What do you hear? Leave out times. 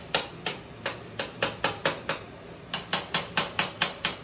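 A metal utensil knocking against the bottom of a metal saucepan while mashing cooked potatoes.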